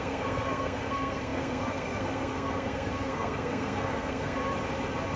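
Heavy diesel engine of a mobile crane running steadily under load, with a short high beep repeating roughly every half second.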